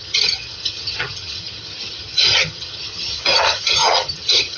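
Slotted metal spoon stirring and scraping okra in a metal pan, about seven short scrapes, most in the second half, over a faint steady sizzle of frying.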